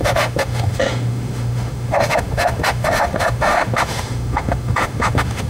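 Felt-tip marker writing on paper in faint, short scratchy strokes: a run of strokes near the middle and another starting near the end, over a faint steady low hum.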